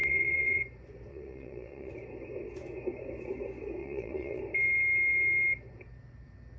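Steady high whistle of a carrier heterodyning on the frequency, heard through an HF transceiver's speaker on 20-metre sideband. It sounds twice, each time for about a second: once at the start and once just past the middle. Between and after, a faint garbled hiss-and-mumble of weak signal comes through.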